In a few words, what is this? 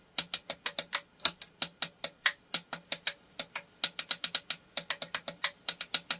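power supply controls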